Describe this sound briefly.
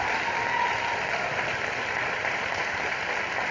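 Concert hall audience applauding.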